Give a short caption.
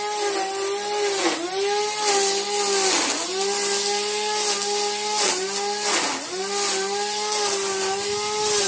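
Corded electric Krisbow string trimmer running at full speed, a steady whine whose pitch sags briefly again and again as the nylon line bites into thick grass.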